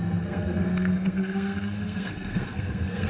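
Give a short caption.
Turbocharged BMW M3 E46 drift car heard from inside its cabin, the engine running hard at high revs, its note rising and falling continuously as the car slides through the corners. Scattered clicks and rattles come in over the engine later on.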